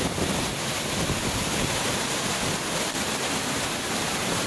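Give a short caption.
Loud, steady rush of a tall waterfall crashing into its plunge pool, heard from right beside the falling water.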